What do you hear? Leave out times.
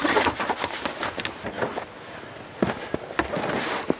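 Tent fabric rustling and flapping as a rooftop tent is unfolded, with scattered light clicks. After a quiet moment, a few sharp knocks come from the Jeep's rear tailgate being opened.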